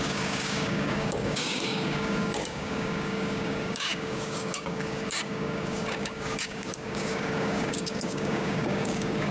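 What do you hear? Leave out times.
Hand tools (a small socket wrench with an extension) clicking and clinking against metal fasteners in a car's engine bay, in scattered short knocks.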